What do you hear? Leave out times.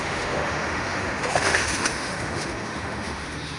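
Water from a garden hose hissing steadily through a multi-balloon filler into a bunch of water balloons.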